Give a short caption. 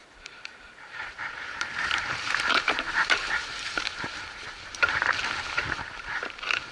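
Electric bike rolling along a dirt forest trail: tyres crackling over leaf litter and twigs, with scattered knocks and rattles as it goes over bumps, over a steady thin whine.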